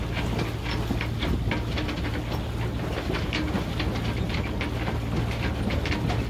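Sailing yacht under way: a steady low engine drone with water splashing and slapping against the hull in quick, irregular strokes.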